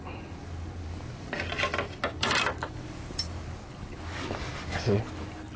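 Fork and knife scraping and tapping on a plate during eating, with a sharp click about three seconds in, over a steady low hum.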